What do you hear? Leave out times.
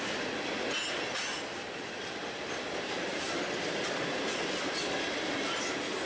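Freight cars of a Canadian Pacific manifest train rolling past over a short trestle.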